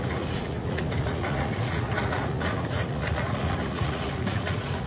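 Shopping cart rolling over a hard store floor, its wheels and wire basket rattling with irregular clicks over a steady low hum.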